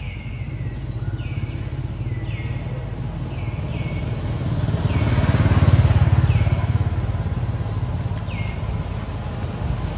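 A motor vehicle's engine running, its hum swelling louder about halfway through as it passes and then easing off. Over it a bird gives short chirps that fall in pitch, repeated about once a second in the first half and again near the end.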